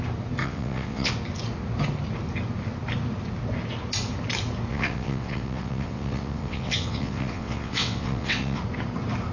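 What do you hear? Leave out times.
Close-up chewing and mouth sounds of a person eating spaghetti with whelks and green-onion kimchi.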